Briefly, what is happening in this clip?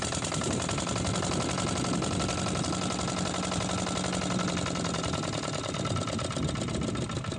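Kirloskar single-cylinder diesel pumpset engine running after a hand-crank start, a fast even train of exhaust beats.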